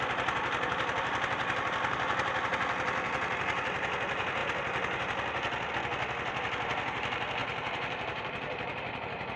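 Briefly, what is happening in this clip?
Motorboat's diesel engine running steadily at cruising speed.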